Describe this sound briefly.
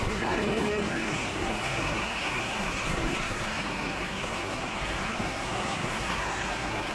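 Steady traffic noise from a slow queue of motorcycles and dump trucks, their engines idling and running at low speed close by.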